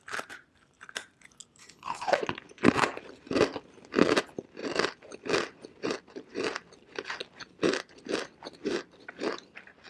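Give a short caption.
Chunks of dry edible clay being bitten and chewed, a fast run of crisp crunches.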